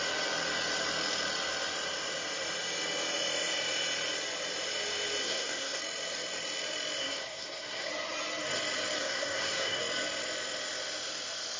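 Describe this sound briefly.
Electric abrasive cut-off saw grinding through a metal pipe: a loud, continuous, harsh screech of the spinning abrasive wheel on metal over the motor's hum.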